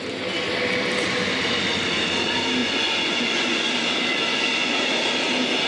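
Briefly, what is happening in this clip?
A freight train of empty container flat wagons, hauled by an ÖBB electric locomotive, passes close by at speed.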